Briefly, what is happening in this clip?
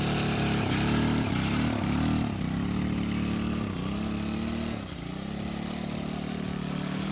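Small single-cylinder commuter motorcycle engine running with water in its crankcase in place of engine oil.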